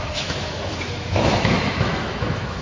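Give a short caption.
Badminton rackets hitting a shuttlecock during a doubles rally: a few sharp smacks.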